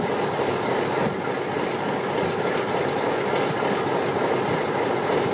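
ALCO diesel-electric locomotive 4464's diesel engine running at a steady idle, a loud, even sound with no change in speed.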